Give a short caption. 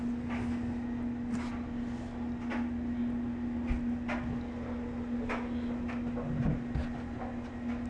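A steady low hum from a running household appliance, with scattered light clicks and knocks.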